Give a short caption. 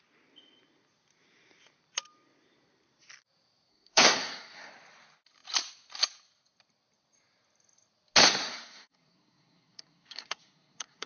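.22 LR rifle shots.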